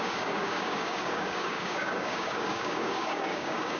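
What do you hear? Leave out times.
Steam locomotive letting off steam from low down at its front.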